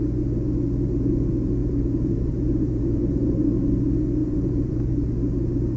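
A steady low drone, deep and even, with no strikes or changes.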